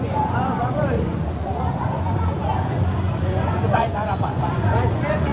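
People talking over one another, their words unclear, over a steady rumble of street traffic.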